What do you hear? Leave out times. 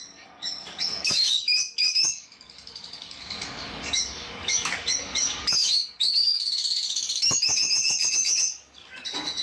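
Lovebirds chirping: quick, shrill, high-pitched calls from several birds in dense, overlapping runs.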